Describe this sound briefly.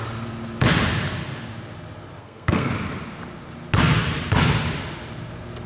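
Basketball bouncing on a hardwood gym floor, four sharp bounces, each ringing out in the large hall's echo. A lighter tap comes just before the first bounce.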